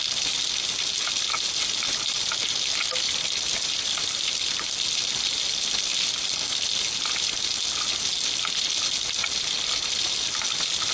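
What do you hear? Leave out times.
Underwater ambience picked up by a submerged camera: a steady high hiss with scattered sharp clicks and crackles, a few of them louder.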